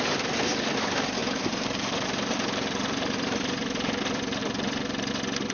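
Outboard motor running steadily as the boat pushes through thin lake ice, with a constant crackle and scrape of breaking ice plates against the hull.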